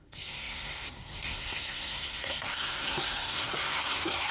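Marinated paneer tikka mixture (paneer, onion and capsicum in a yogurt-spice paste) sizzling as it hits hot oil in a stainless-steel kadai. The sizzle starts up just after the start and grows louder about one and a half seconds in, with a few light knocks from about halfway.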